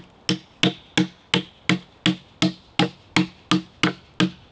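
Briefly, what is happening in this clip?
Mallet driving a chisel into a green oak slab, cutting recesses for wooden key patches over the splits.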